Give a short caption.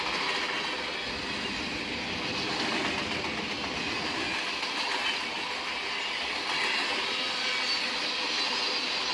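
Freight cars of a mixed freight train rolling past at close range: steel wheels running over the rails in a loud, steady rumble and clatter.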